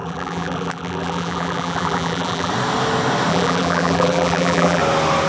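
Modified Nissan Patrol off-roader's engine working under load as it crawls up a dirt slope, its revs and loudness rising gradually through the second half.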